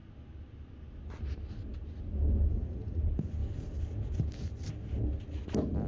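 Low rumble of distant thunder building about a second in and rolling on. A few sharp clicks and knocks from the camera being handled sound over it, the loudest near the end.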